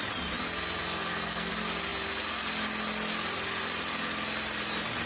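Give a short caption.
Power drill boring a hole through the steel edge of an entry door.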